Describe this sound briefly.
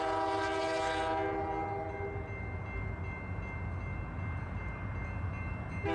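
Union Pacific diesel locomotive's air horn sounding for the grade crossings: a blast, a brief break and another blast.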